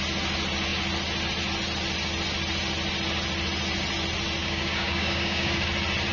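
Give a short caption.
Sawmill band saw running, its blade ripping lengthwise through an old teak log with a steady hiss over the low drone of the machine.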